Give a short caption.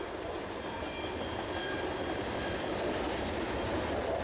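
Freight train of tank cars rolling past, a steady heavy rumble of wheels on rail with clickety-clack over the joints.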